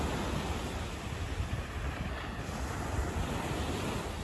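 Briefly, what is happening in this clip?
City street ambience.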